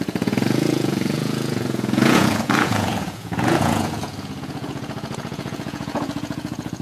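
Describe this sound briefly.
Honda XR400R dirt bike's air-cooled four-stroke single-cylinder engine being ridden.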